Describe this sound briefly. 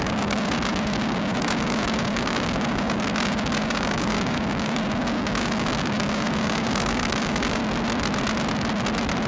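Steady wind rush and road rumble on a sport camera's microphone riding on a road bike at speed, with a constant low hum underneath.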